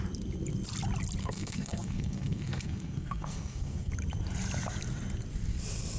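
Water hyacinth leaves and stems rustling and crackling, with soft sloshes of water, as someone pushes through a dense mat of the plants. A steady low rumble runs underneath.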